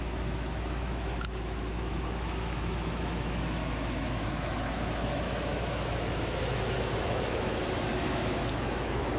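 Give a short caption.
Diesel engine of a Thaco Forland truck running steadily under heavy load as it climbs a steep dirt track with a full load of acacia logs.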